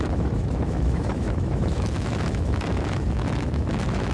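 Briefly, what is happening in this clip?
Wind buffeting the microphone with a vehicle's engine running underneath, as the camera rides along a road.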